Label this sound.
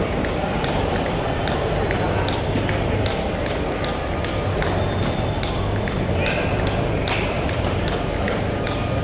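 table tennis ball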